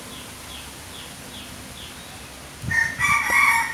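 A rooster crowing once near the end, a single call about a second long. Before it, faint high chirps repeat about twice a second.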